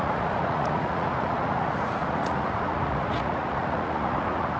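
Steady vehicle rumble and hiss, with a few faint, short high chirps about one, two and a half and three and a half seconds in.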